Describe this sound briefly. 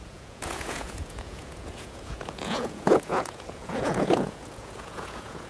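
Zipper on a fabric backpack pocket being pulled open in several short rasps, with fabric rustling.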